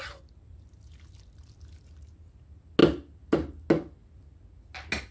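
A spoon stirring a thick, creamy chicken-and-mixed-vegetable filling bound with cream of mushroom soup in a pan: a few short, separate wet sounds, one just after the start, three around two and a half to three and a half seconds in and two more about four and a half seconds in.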